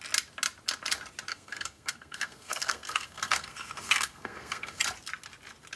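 Parts of a transforming robot action figure clicking and knocking as they are handled and its tabs are pushed into their slots: a run of small, irregular clicks.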